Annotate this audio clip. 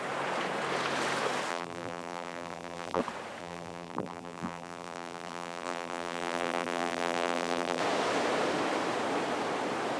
Ocean waves washing up on a Rocky California beach.